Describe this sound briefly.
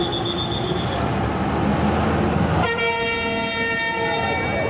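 Vehicle horns sounding over street crowd chatter and traffic noise.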